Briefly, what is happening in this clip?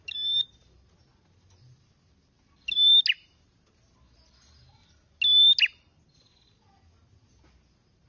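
Tailorbird calling.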